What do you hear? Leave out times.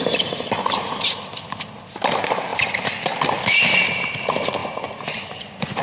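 Tennis rally on a hard court: sharp pops of the ball off the rackets and off the court, spaced irregularly.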